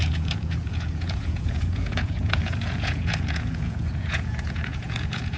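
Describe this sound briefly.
Puppies crunching dry kibble from a plastic bowl: a steady run of small crunches and clicks.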